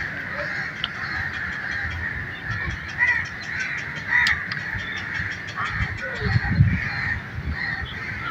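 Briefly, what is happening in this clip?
Continuous chatter of many birds calling, a steady mix of short calls.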